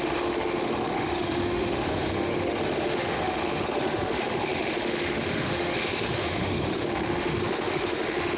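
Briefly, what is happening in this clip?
TCDD DE 24000 diesel-electric locomotive's engine running steadily under power, heard from a coach window further back in the train, as a constant hum over a steady rush of running noise.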